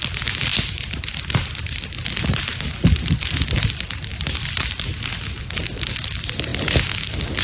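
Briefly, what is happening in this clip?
Large wood bonfire crackling, with many sharp pops and snaps at irregular intervals.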